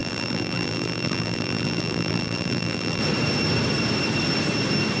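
A steady outdoor drone: low rumbling noise with a thin, unbroken high whine over it, unchanging throughout.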